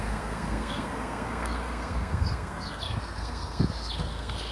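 Small birds chirping and singing in the background, many short quick notes, over a steady low rumble, with a soft thump about three and a half seconds in.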